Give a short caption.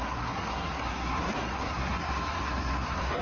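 Hoa Mai light dump truck's engine running steadily while its hydraulic hoist raises the bed to tip a load of sand.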